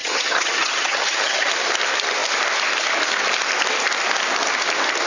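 Audience applauding: many hands clapping at once, starting abruptly and holding steady.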